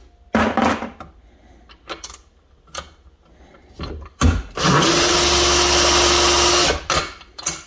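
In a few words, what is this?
drill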